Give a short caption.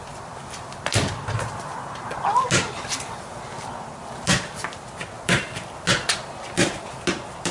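Basketball bouncing on a concrete driveway.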